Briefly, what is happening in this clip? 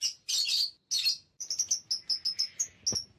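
Lovebirds chirping, the calls of birds in breeding condition ready to mate.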